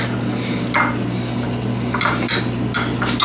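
A metal spoon clinking and scraping against a bowl of rehydrated noodles, about seven short irregular clicks, over a steady low hum.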